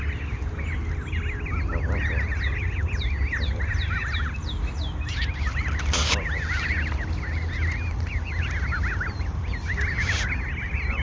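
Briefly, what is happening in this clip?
Canada goose goslings peeping all at once, a continuous chorus of many short, high overlapping calls as they feed.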